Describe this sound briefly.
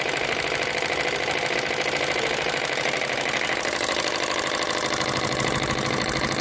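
1956 Castle Products B toy steam engine with a single oscillating cylinder, running steadily under steam from its meths-fired boiler, with a fast, even beat from the cylinder.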